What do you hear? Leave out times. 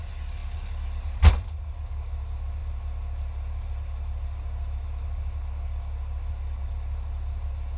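Fire engine's diesel engine idling steadily, heard from inside the cab as a low rumble.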